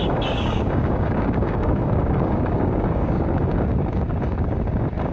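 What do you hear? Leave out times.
Wind buffeting the microphone of a phone held out of a moving vehicle's window, over steady road and engine noise.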